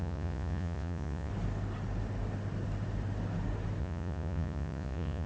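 Steady low hum with a faint even hiss, the background noise of the lecture recording, with no other event.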